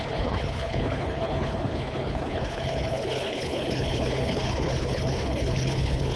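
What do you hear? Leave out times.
A vehicle's engine running steadily under way, with wind noise.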